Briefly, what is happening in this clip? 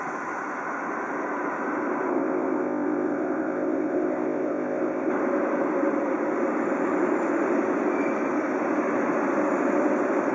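Trensurb electric multiple unit train arriving at a station platform.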